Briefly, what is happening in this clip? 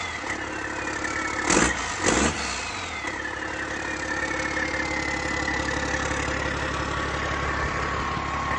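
Detroit Diesel Series 60 12.7-litre DDEC IV inline-six diesel engine on a run stand, just cold-started and running.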